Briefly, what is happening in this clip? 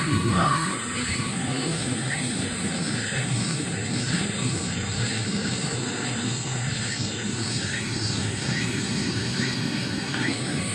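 Insects droning steadily at a high pitch.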